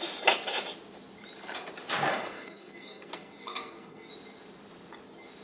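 Pet bird moving about in a small wire cage: a few light clicks and knocks, with a short scratchy rustle about one and a half seconds in.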